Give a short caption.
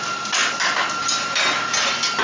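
Light metallic clicks and clanks as locking welding clamps are handled on a steel fixture table, over a faint steady whine.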